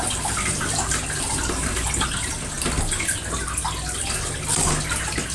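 Jayco three-stage telescopic roof riser being forced past its limit: faint scattered small clicks, then one sharp snap nearly five seconds in as the top plastic locator slide pulls out of the top tube, the riser's common failure.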